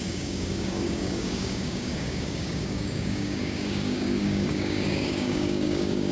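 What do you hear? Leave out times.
Street traffic.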